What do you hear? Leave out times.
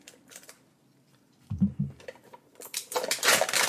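A small metal Pokémon card mini tin being handled and opened.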